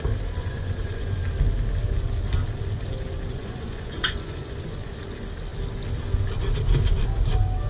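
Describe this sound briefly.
Chicken pieces sizzling in a large metal wok.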